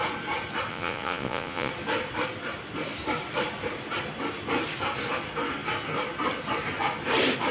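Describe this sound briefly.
Golden retriever panting steadily, with claws clicking on the tile floor as the dogs move about.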